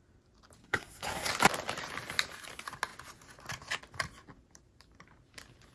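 Cosmetic product packaging handled: irregular rustling and crinkling of cardboard and plastic with small clicks, starting about half a second in.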